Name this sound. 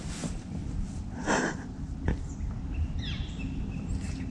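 bird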